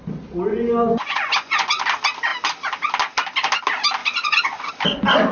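A voice briefly sings, then rapid sharp squeaks and taps of dance shoes and heels on a wooden studio floor during dance practice.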